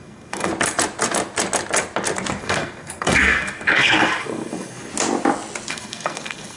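A door knob and latch rattling with a quick run of irregular clicks, then two louder knocks as the door is pushed open, and fainter clicks after.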